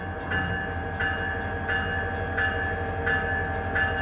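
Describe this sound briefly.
Diesel locomotive set (CSX road slug and GP40-2) rumbling steadily as it approaches at low speed.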